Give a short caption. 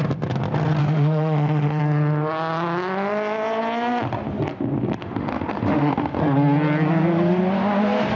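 Ford Puma Rally1 rally car's turbocharged 1.6-litre four-cylinder engine revving hard under full throttle. Its pitch climbs through the gears and drops at each upshift, in three separate pulls.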